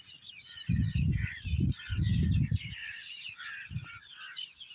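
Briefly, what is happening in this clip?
A dense chorus of many small birds chirping and twittering without pause.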